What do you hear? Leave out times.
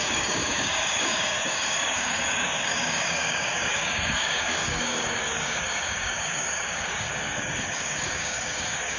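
Turboprop engine of a TL-Ultralight Stream Turbo light aircraft running as the plane taxis close by: a high turbine whine over propeller noise.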